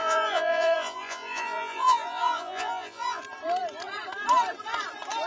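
A crowd of many voices calling out and talking at once, high-pitched voices overlapping throughout, with scattered sharp clicks among them.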